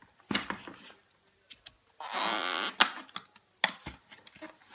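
A white cardboard box being ripped open by hand: a short tearing rasp of the seal about two seconds in, ending in a sharp snap, with clicks and taps of the cardboard flaps before and after.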